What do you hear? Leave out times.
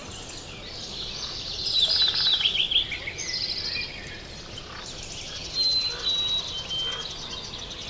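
Several songbirds singing and calling over one another: overlapping chirps, fast trills and short high whistled notes, one after another.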